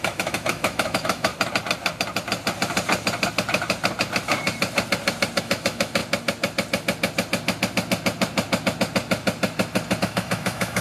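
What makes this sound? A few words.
hydraulic breaker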